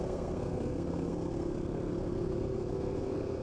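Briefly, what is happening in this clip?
Husqvarna 701's large single-cylinder four-stroke engine running at a steady cruising speed, heard from the rider's helmet, with wind and road noise.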